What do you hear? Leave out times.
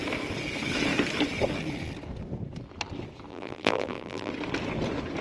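Mountain bike riding over rough sandstone slickrock: tyres rumbling and the bike clattering and thumping irregularly over square-edged rock steps, with wind noise on the microphone.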